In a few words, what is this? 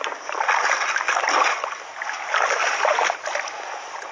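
fish splashing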